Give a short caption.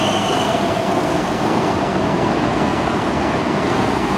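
Go-kart engines running as several karts lap an indoor track, a steady drone with the engine pitch wavering as they accelerate and pass.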